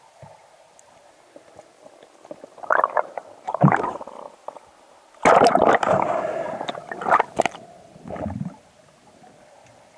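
Underwater knocks, scrapes and bubbling in several bursts as a speared fish struggles on the spear shaft and is gripped by hand, the loudest starting suddenly about halfway through, over a faint steady hum.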